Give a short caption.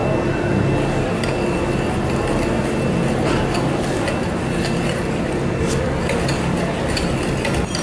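Wire whisk clinking lightly against a glass mixing bowl while stirring powdered sugar into beaten eggs and milk.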